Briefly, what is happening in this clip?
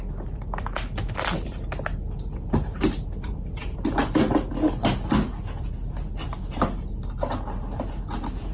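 Paper and cardboard packaging of a bag of cat litter being handled and opened: rustling, crinkling and tearing paper, with scattered knocks and taps.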